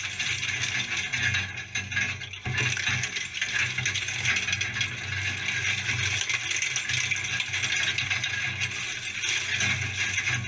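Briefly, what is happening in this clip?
Four-by-four engine running at low speed with a steady low drone, under constant rattling and knocking from the vehicle as it drives slowly over a rough dirt track.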